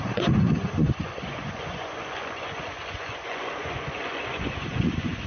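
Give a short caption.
Gusty wind buffeting the microphone in irregular low thumps over a steady hiss, with a small homebuilt wind turbine (e-bike hub motor geared to fibreglass blades) turning in the breeze.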